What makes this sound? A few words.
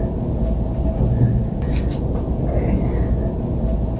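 voice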